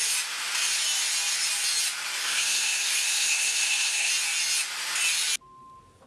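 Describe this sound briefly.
Angle grinder grinding a pattern-welded (damascus) steel blade: a loud, steady grinding with a faint steady hum and a few brief dips.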